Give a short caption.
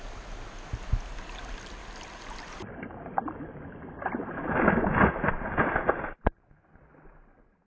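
River water rushing and splashing around a smallmouth bass held in the stream.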